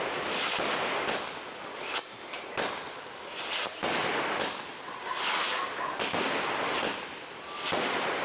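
Aerial fireworks bursting in quick succession: sharp bangs about every half second to second and a half, with crackling and fizzing from the bursts in between.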